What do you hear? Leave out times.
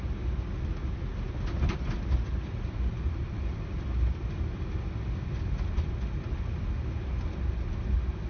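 Steady low rumble inside the cockpit of an Airbus A321neo taxiing, from its idling engines and its wheels rolling over the taxiway.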